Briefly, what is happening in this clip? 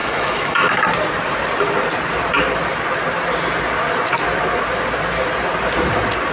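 Light clicks and knocks from the boost converter board and its wires being handled.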